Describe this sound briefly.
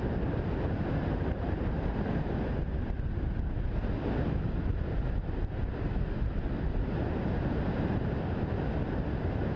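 Strong wind rushing and buffeting over a wide-angle action camera's microphone at speed during a fast speedriding descent on skis: a loud, steady roar that eases briefly a few times.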